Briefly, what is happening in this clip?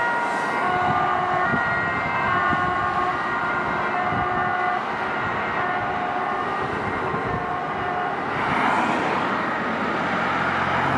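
German two-tone sirens (Martinshorn) of emergency vehicles on a call, several sounding at once at different pitches, each alternating between two notes.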